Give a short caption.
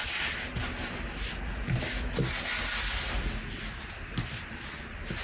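Hands rolling bread dough into long ropes on a silicone pastry mat: a soft rubbing of palms and dough sliding back and forth in quick repeated strokes.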